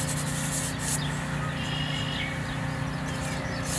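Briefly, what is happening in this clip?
Charcoal scratching and rubbing on drawing paper in groups of strokes, with songbirds chirping again and again in the background over a steady low hum.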